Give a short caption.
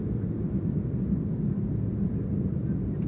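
Steady cabin noise of an Embraer ERJ-190 airliner in flight: its GE CF34-10E turbofans and the rushing airflow, heard from a window seat by the wing as a low, even drone.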